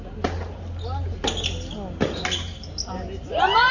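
Tennis ball struck by rackets in a doubles rally: a serve about half a second in, then a few quick return and volley shots. Near the end, spectators shout and cheer as the point is won.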